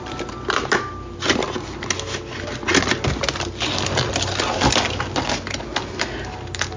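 Paper banknotes rustling as they are slid into a clear vinyl cash envelope in a ring binder, with plastic crinkling and scattered clicks as the envelope is handled and pressed shut. A sharp click comes near the end.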